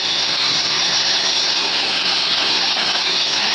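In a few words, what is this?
rushing noise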